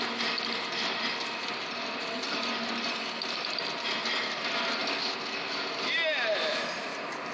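Automatic rotary bottle-capping machine for metal crimp caps running, with a steady mechanical clatter and many small rapid clicks from the turret and the glass bottles on the conveyor.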